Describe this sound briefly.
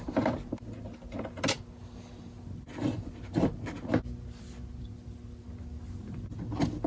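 Irregular light clicks and knocks of a screwdriver, screws and the old cardboard glove box being handled as its mounting screws are taken out, over a faint steady hum.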